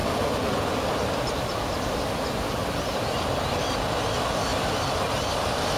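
A murmuration of common starlings: scattered faint, short high chirps from the flock over a steady rushing noise.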